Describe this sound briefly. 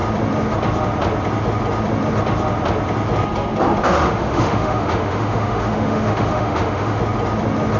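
Steady mechanical hum of bakery machinery running.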